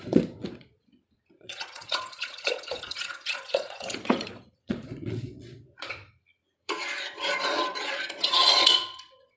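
Water being added to an aluminium pressure cooker of rice, lentils and vegetables and stirred in with a spoon: splashing, with the spoon clinking and scraping on the pot. It comes in several short bursts broken by sudden silences.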